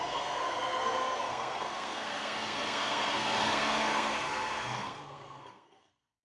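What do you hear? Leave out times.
Hair dryer blowing steadily, drying acrylic paint on the rock between coats.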